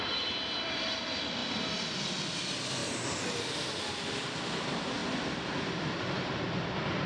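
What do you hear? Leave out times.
Jet engines of a Boeing 777 airliner passing low overhead on final approach.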